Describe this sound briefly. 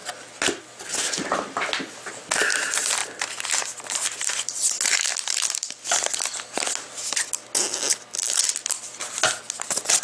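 A foil trading-card pack being torn open and crinkled, with the cards inside handled and flicked against each other.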